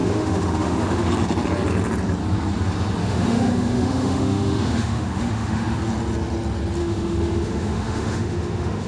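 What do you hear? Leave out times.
Ministock race cars running laps on a dirt oval, a steady drone of several engines revving.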